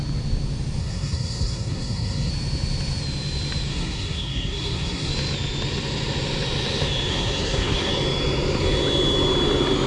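Twin 90mm electric ducted fans of a Freewing F-22 Raptor RC jet whining at taxi power. The pitch steps up and down with the throttle, and the whine grows louder as the jet taxis closer.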